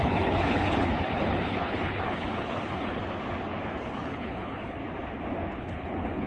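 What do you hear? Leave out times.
SRT high-speed train running through an underground station without stopping.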